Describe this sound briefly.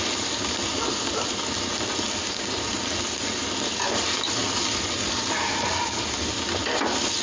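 Grease fire flaring on a gas grill: burning rib fat gives a steady sizzling, crackling hiss. A few sharp knocks come through it.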